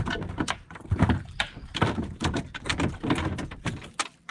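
Rapid, irregular knocks and rattles of gear against the aluminum boat's hull and deck.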